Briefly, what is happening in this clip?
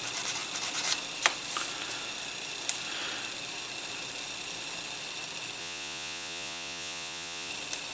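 Small sanding sponge cut from a nail sander rubbing along the seam of a plastic model kit part, smoothing the joint. Faint, scratchy sanding strokes come in two spells.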